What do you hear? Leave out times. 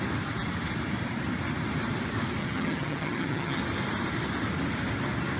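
Loaded coke train of Eas and Ealos open freight wagons rolling past as it departs, a steady noise of steel wheels running over the rails.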